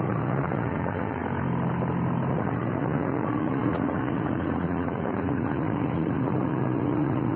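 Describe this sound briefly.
Motorcycle engine running steadily at road speed.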